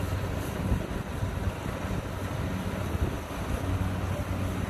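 Kubota DC70 combine harvester's diesel engine running steadily as it cuts lodged rice, a constant low hum heard from a distance, with wind buffeting the microphone. A brief knock comes right at the start.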